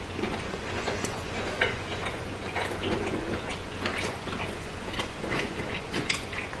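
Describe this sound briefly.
Chewing a crispy-coated donair meat bite: faint, irregular crunches and mouth clicks.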